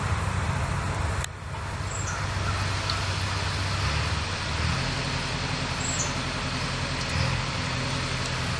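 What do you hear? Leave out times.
Crow cawing.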